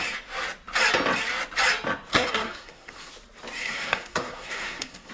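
Battery-powered snowblower's discharge chute deflector being worked up and down by hand: an irregular run of plastic clicks, scrapes and clunks from a pivot that needs grease.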